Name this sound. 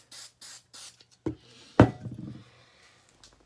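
spray can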